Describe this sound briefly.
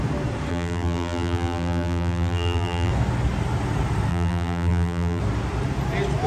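Road traffic noise with a motor vehicle's engine rumbling, growing gradually louder.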